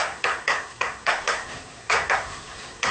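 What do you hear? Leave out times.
Chalk writing on a blackboard.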